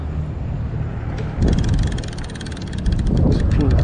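Conventional fishing reel being cranked to wind in line, giving a rapid, even clicking that starts about one and a half seconds in, over a low rumble of wind on the microphone.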